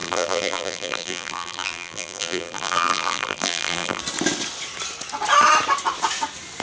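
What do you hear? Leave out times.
Domestic poultry calling.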